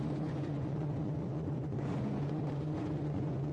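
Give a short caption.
A large ensemble of Chinese barrel drums played together in a loud, dense drum roll, so continuous that no separate beats stand out.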